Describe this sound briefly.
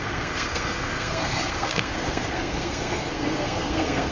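Steady rumble and rushing noise of an Amtrak passenger train running at speed, heard inside the coach, with faint passenger voices in the background.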